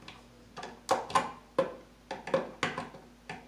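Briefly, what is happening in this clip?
Hands working on electrical wiring at a plastic ceiling box: irregular clicks, taps and rustles of cable and small tools, with two sharper snaps along the way. A faint steady hum sits underneath throughout.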